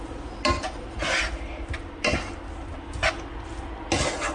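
Spatula clicking and scraping against a non-stick frying pan while noodles and shredded vegetables are tossed and mixed: four short knocks at uneven intervals of about a second, with soft rustling of the noodles in between.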